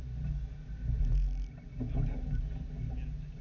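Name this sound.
car engine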